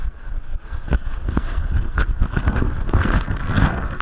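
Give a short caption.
Shallow surf washing and sloshing around a camera held at the waterline, with gurgling and many sharp splashes of water against it.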